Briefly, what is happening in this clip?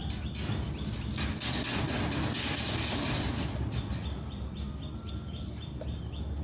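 Outdoor park ambience: scattered bird chirps over a steady low rumble.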